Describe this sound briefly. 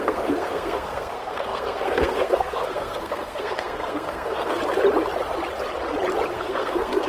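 River current rushing and gurgling steadily.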